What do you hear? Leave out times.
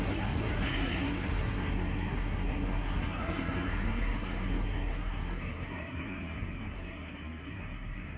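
Outdoor wind buffeting a handheld microphone: a fluctuating low rumble.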